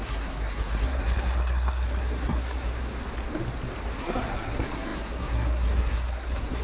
頭城鎮外澳里, Yilan County - the waves
Sound of the waves, Traffic Sound, Standing inside the Rocks, Hot weather
29 July 2014, 15:20